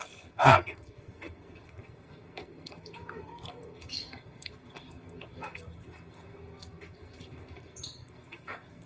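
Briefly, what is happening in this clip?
Close-up eating sounds: a man chewing crunchy raw-vegetable karedok with rice, with small wet mouth clicks and fingers scooping through the stone mortar.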